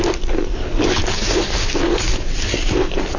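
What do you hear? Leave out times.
Close-up eating sounds of a person chewing a mouthful of crunchy black granules: a steady chewing rhythm with sharp crunches scattered through.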